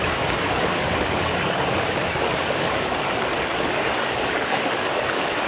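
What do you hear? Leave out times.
Water flowing in a stream, a steady, even rush that holds the same level throughout.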